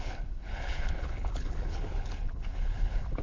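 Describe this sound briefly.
Steady low rumble of wind and water on a small open fishing boat, with noisy bursts and knocks as a hooked shark is handled at the boat's side.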